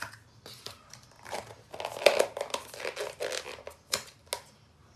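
Thin clear plastic food container and lid crinkling and clicking as they are handled, densest and loudest about two seconds in, with a few sharp clicks near the end.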